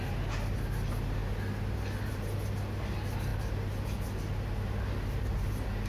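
A steady low hum with faint, irregular soft rustles and taps as soft murukku dough is rolled and pressed by hand in a steel bowl.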